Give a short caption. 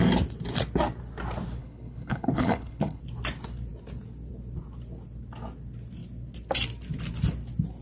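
A kitchen knife slicing white onion on a wooden cutting board: crisp cuts through the onion, each ending in a knock on the board.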